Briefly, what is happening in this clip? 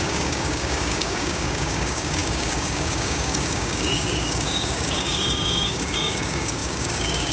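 Street traffic in the rain: a steady wash of noise from vehicles and the wet road.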